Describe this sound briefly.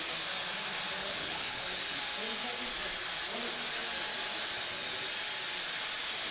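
Corded electric drill turning a mixing paddle in a bucket of two-component coating, running steadily without a break.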